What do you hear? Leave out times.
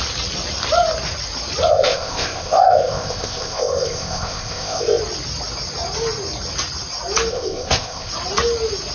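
Crickets and other night insects chirring steadily in a high band.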